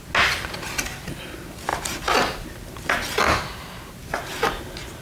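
Kitchen knife dicing raw chicken breast on a wooden cutting board: several sharp knife strokes against the board at uneven intervals, with short pauses between them.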